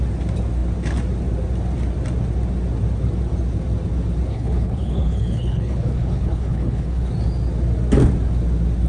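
A van's rear hatch slammed shut about eight seconds in, one loud bang, over the steady low hum of the van's engine idling.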